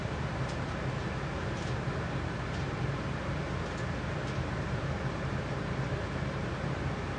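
Steady mechanical hum and hiss of running machinery, with a few faint light clicks in the first half.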